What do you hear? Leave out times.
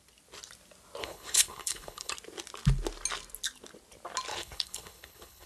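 Close-miked eating sounds: crisp chewing and crunching of salad, with small clicks of chopsticks against the bowls.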